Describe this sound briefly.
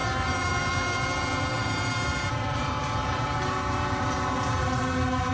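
A continuous din of many horns blowing at once, steady overlapping tones at many pitches, over the noise of a big street crowd of celebrating football fans.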